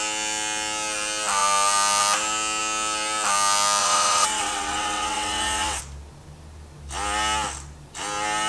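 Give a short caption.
Small battery-powered pore vacuum (blackhead suction cleanser) buzzing, its pitch shifting up and down in steps while it is pressed to the nose.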